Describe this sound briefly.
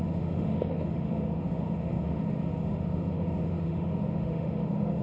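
Diesel express train running, heard from inside the passenger car: a steady low drone of engine and running noise.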